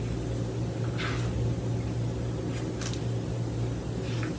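Steady low background hum, with a few faint, brief soft hissy noises over it.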